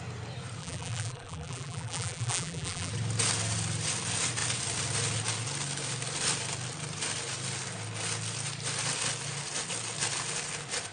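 Thin plastic bag crinkling and rustling in irregular bursts as it is handled around a banana being sliced inside it with a knife.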